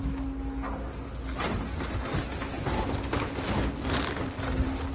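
A hydraulic excavator tearing apart a wood-framed house: timber and roofing crunch and splinter in several irregular cracks over the steady drone of the excavator's engine.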